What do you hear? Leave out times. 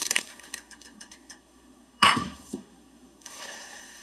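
Blended corn pulp poured into a wire-mesh strainer.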